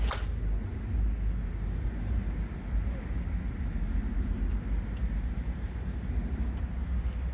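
A softball bat striking the pitched ball once, a sharp crack with a short ring, about half a second in, over a steady low outdoor rumble.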